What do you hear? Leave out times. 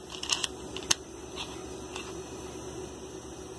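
Light plastic-and-metal handling clicks from a red MegaPro ratcheting T-handle screwdriver being worked by hand at the handle and bit end.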